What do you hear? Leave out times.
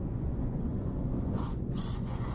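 Yamaha 155 cc single-cylinder sport bike running at speed, heard from the rider's own bike over steady wind and road noise.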